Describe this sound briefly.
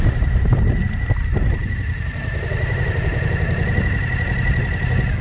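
Wind rushing over the microphone of a moving Suzuki V-Strom motorcycle.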